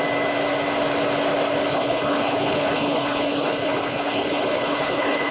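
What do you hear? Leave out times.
Vorwerk 250 W dirty-air vacuum cleaner, its fan sitting right behind the nozzle, running steadily on a Miele Electro Comfort power nozzle with the brush turned off. A steady high whine rides over the rush of air.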